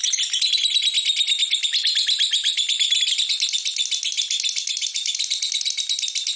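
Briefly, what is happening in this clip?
Lovebird ngekek: a long, unbroken run of rapid, high-pitched chattering trills with no pauses.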